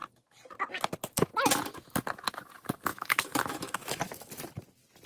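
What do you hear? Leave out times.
Trading-card packaging being handled: irregular rustling, crinkling and clicking of cardboard and plastic wrap.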